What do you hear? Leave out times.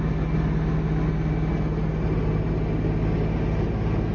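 Asphalt cold milling machine at work: its diesel engine runs steadily under the grinding noise of the milling drum and conveyor as the old road surface is cut up and loaded into a dump truck.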